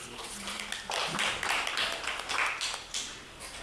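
Small audience applauding: a dense patter of hand claps that thins out near the end.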